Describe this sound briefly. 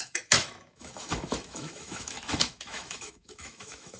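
Cardboard shipping box being opened by hand: flaps pulled back and brown packing paper rustling in irregular bursts.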